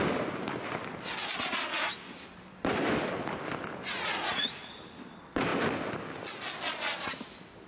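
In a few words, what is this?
firework cake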